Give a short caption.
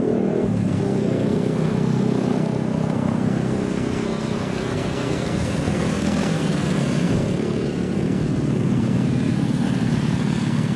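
Boeing 777 freighter landing on a wet runway. Its jet engines hum on the approach. After touchdown the rollout is a broad rushing noise.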